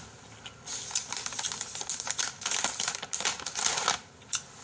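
A quick, irregular run of light clicks and taps, starting about a second in and stopping shortly before the end.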